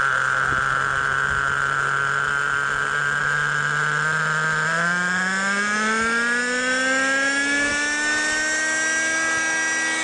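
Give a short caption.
Small nitro engine of a G-Smart 18-size RC helicopter running at a steady idle.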